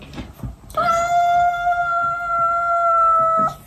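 Black-and-white longhaired cat giving one long, steady meow of nearly three seconds, starting about a second in and cutting off abruptly.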